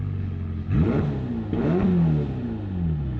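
Ferrari California's V8 on its stock exhaust, mufflers still in place, idling and then revved twice in quick succession from about a second in. Each rev rises and falls back to a steady idle.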